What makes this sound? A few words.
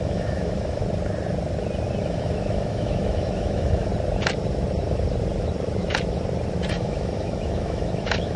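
insects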